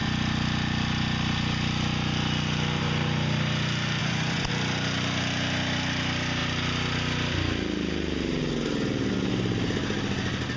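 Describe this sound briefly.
Troy-Bilt portable generator's small engine running steadily.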